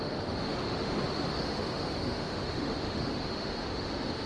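Steady wash of sea and surf breaking against the rock cliffs, mixed with wind rumbling on the microphone.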